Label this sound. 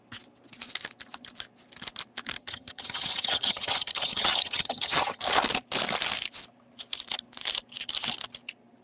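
card pack wrapper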